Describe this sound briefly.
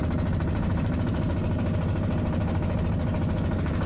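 Wooden river longboat's motor running steadily under way, a loud, even, rapid-firing drone with no change in speed.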